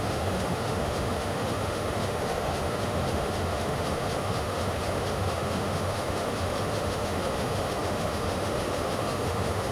YuMen Gate, 埔里鎮成功里 - Rivers and cicadas
The sound of the stream, Rivers and cicadas, Bridge
Zoom H2n MS+XY +Spatial audio
Nantou County, Taiwan